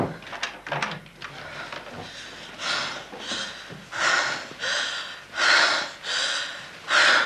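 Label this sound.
breathing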